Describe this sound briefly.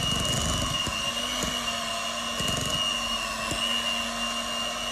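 Electric stand mixer running steadily with its flat beater working a thick dough, a steady motor whine with irregular dull thumps as the dough is churned.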